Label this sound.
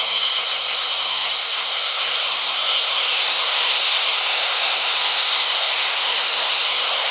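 router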